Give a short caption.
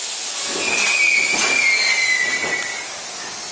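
R-32 subway train pulling out of the station.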